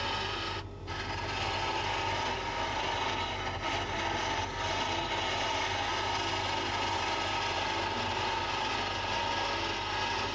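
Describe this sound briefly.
Wood lathe spinning a wooden spindle while a hand-held turning tool cuts it, a steady scraping hiss of shavings coming off over the lathe's low motor hum.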